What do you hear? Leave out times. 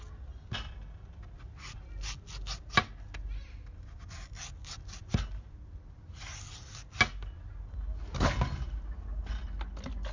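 A cleaver scraping and peeling the skin from elephant foot yam stalks, with scattered sharp knocks of the blade.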